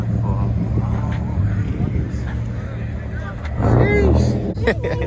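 Low, steady rumble of idling car engines, with people's voices talking around it; the voices get louder about three and a half seconds in.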